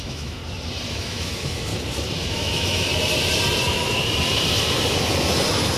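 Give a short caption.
A train passing at speed.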